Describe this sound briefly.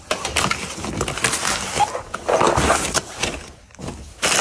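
Hands rummaging through a box of small items: plastic bags crinkling.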